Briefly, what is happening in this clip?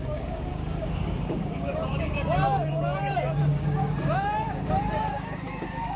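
Tractor diesel engine running hard at high revs in a tug-of-war pull.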